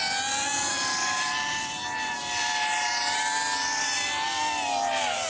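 FPV quadcopter's motors and propellers whining as it flies low overhead, a whine of several tones that wavers with the throttle and sinks in pitch near the end.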